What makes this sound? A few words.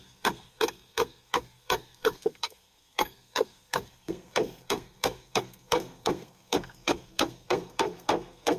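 knife chopping bamboo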